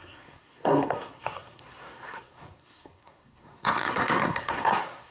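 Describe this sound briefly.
Wooden parts of a homemade all-timber camlock leg vise knocking and clattering as it is handled and clamped.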